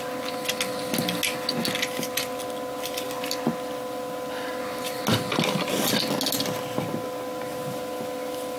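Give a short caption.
Scattered plastic clicks and knocks from a large Dark of the Moon Ultimate Optimus Prime action figure as its parts are moved by hand.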